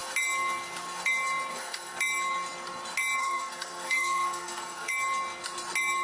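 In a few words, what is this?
train bell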